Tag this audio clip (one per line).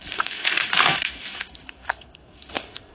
bark
bass
branch
cracking
fallen
leaves
stepping
tree
twig
wood